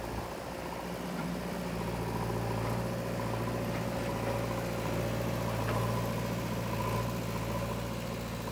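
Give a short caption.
Diesel engines of a JCB 3DX backhoe loader and a Mahindra 575 DI tractor running with a steady low hum.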